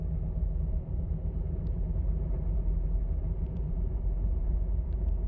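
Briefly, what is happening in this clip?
Steady low rumble of engine and road noise inside a truck's cab driving at highway speed.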